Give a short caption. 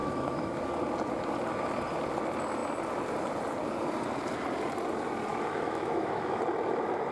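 McDonnell Douglas MD520N NOTAR helicopter in flight: its turbine engine and main rotor run steadily, with a whine whose pitch slowly bends up and down as the helicopter moves.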